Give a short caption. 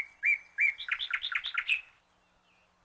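A songbird singing.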